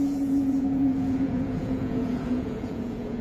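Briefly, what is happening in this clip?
Indian Railways passenger train moving past along the platform: coach wheels rumbling steadily on the rails.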